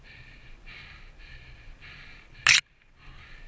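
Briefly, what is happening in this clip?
Mountain bike riding a dirt forest singletrack: a low rumble of tyres and bike over the ground.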